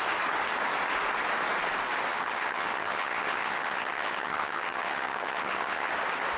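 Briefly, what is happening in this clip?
A large audience of about 300 starts applauding at once and keeps clapping at an even level.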